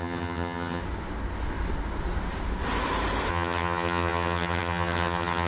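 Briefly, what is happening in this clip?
Road driving noise: steady tyre and wind rumble of vehicles moving along the road.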